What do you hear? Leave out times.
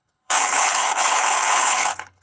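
Food-preparation handling sounds: scattered taps, knocks and rustles as a banana is peeled over a plastic cutting board, and cocoa powder and milk go into a glass blender jar.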